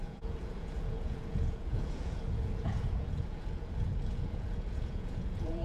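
Wind rushing over the action-camera microphone and gravel-bike tyres rolling on asphalt during a steady ride, a low continuous rumble.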